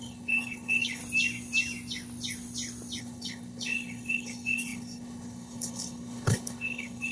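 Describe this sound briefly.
A bird calling in quick runs of short, falling chirps, three to seven at a time, over a steady high insect drone and a faint low hum.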